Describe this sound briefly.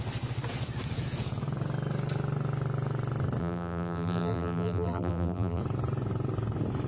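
Motorcycle engine running steadily under way, with a low continuous hum, briefly swelling louder with a rising and falling sweep late on.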